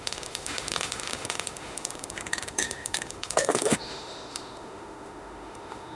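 Sharp crackles and metallic clinks from a steel camping pot and its lid being handled over a campfire. About four seconds in this gives way to the softer steady sound of the fire burning, with an occasional faint crackle.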